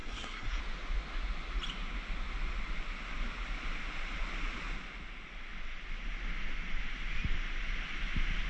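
Steady outdoor ambient hiss, even and unbroken, with two faint short high chirps about half a second and one and a half seconds in, and a few soft low thumps near the end.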